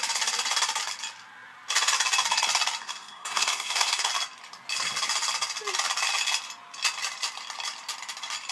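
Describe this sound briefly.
Small tin of breath mints shaken hard.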